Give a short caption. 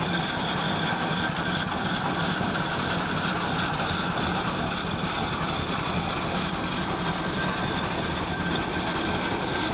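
Steam showman's engine running along a road: a steady, dense mechanical noise that holds at an even level without pauses.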